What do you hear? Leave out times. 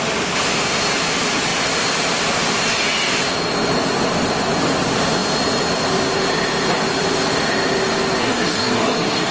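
CNC multi-tasking lathe running.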